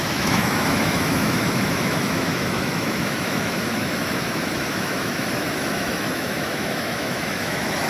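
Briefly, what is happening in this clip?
Ocean surf washing on the beach, a steady rushing noise.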